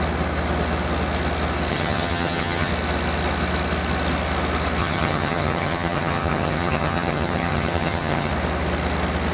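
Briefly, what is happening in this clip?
100 kW biogas generator set's gas engine running steadily, a constant low drone that does not change in pitch or level.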